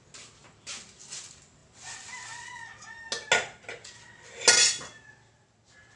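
A rooster crowing in the background, a bending call of about a second, with two sharp clatters, the louder one about four and a half seconds in.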